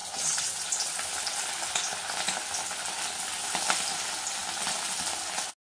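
Marinated chicken pieces deep-frying in very hot oil in a kadhai: a steady sizzle full of small crackles and pops, starting as the first piece goes in and cutting off suddenly about five and a half seconds in.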